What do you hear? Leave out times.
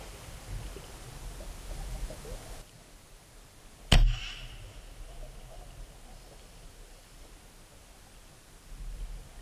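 Three sharp knocks over a steady rushing noise.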